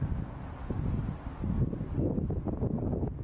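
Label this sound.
wind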